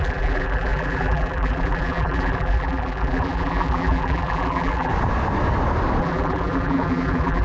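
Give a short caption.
Wind buffeting the microphone of a bicycle-mounted camera while riding in city traffic: a steady, loud rumble mixed with the sound of motor vehicles.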